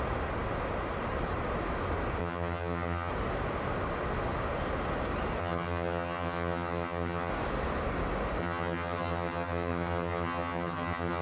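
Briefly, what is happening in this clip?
Steady rush of flowing river water, even and unbroken, with faint short high chirps over it.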